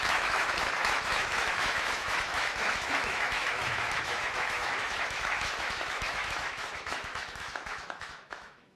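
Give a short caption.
Audience applauding.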